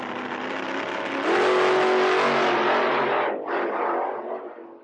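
Car engine revving: it jumps louder and climbs in pitch about one and a half seconds in, holds steady, breaks off briefly about three and a half seconds in, then fades out.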